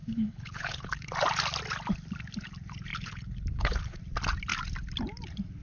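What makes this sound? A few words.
water splashing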